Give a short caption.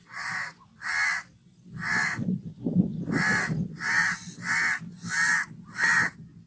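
A crow cawing.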